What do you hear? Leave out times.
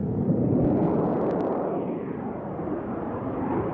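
Jet fighter flying a display pass overhead.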